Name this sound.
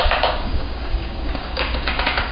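key presses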